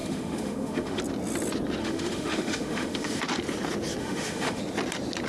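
A steady low rumble of distant highway traffic, with scattered crunches and clicks of boots shifting on desert gravel, the sharpest about three and a half seconds in.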